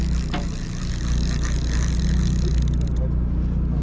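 Sportfishing boat's engine running with a steady low drone, under a hiss of wind and water.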